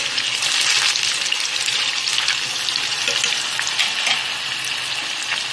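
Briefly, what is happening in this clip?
Eggplant pieces deep-frying in a small pot of hot oil: a steady sizzling hiss full of crackles.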